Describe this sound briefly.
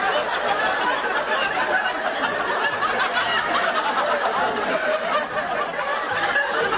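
Studio audience laughing, a steady wash of many people laughing together.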